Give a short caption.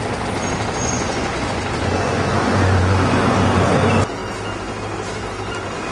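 City street traffic noise.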